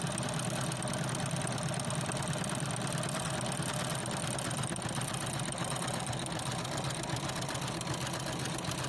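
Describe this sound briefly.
Computerised household sewing machine stitching through denim, fitted with an overlock presser foot whose blade trims the fabric edge as it sews.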